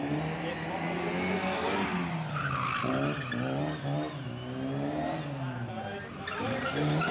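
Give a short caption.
Classic Mini's engine revving up and falling back again and again as it is thrown around a cone course.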